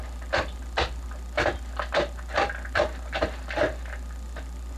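A utensil knocking against a mixing bowl as banana-bread batter is worked by hand: about nine sharp strokes, roughly two a second, stopping about three and a half seconds in, over a steady low hum.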